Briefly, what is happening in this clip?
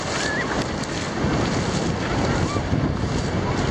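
Ocean surf washing and foaming in shallow water around the camera, with wind buffeting the microphone.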